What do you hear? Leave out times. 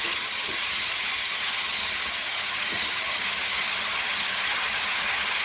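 Soaked moong daal and masala sizzling steadily in ghee in a nonstick wok as it is fried down until the lentils soften.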